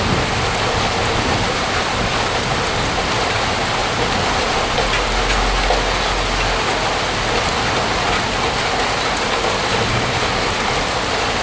Soundscapes > Urban
Thunderstorm in the city
A thunderstorm from my terrace, with the sound of rain falling on the shed.
field-recording, lightning, rain, rainstorm, storm, thunder, thunderstorm, weather